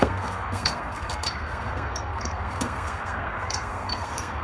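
Small porcelain cups clinking and tapping as they are handled and lifted out of a cardboard box, a scatter of light irregular ticks over a steady low hum.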